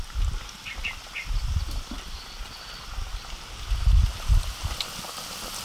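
Floured chicken handled on a metal tray with a few dull low thumps, a few short high calls in the background, and near the end hot oil sizzling steadily as a floured chicken piece goes into the wok.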